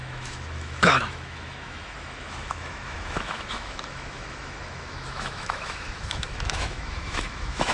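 Fishing tackle and footsteps on creek-bank gravel while a trout is played on a spinning rod: scattered clicks and knocks that grow busier in the second half, over a steady low hum. A short rising pitched call sounds about half a second in.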